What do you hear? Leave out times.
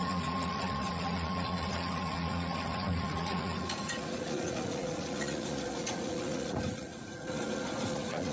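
Rubber hose factory machinery running with a steady hum, a few knocks over it. The pitch of the hum changes a couple of times.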